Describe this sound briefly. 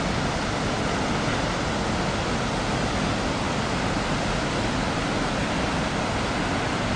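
A waterfall and the whitewater rapids below it: a loud, steady rush of falling and churning water that does not change.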